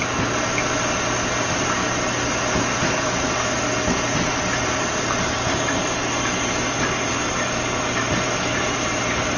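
Propane torch burning with a steady hiss.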